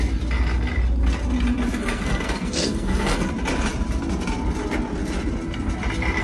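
Shopping cart rolling across a tiled store floor, its wheels and wire basket rattling with a steady clatter of small clicks.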